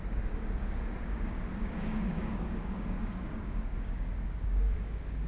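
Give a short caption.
City street traffic: cars driving past one after another over a steady low rumble.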